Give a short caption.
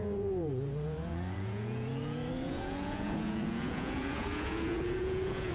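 Inline-four 600 cc sport bikes pulling away from a stop.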